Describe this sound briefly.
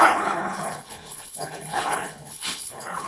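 Two dogs play-fighting mouth to mouth, growling and snarling in rough bursts.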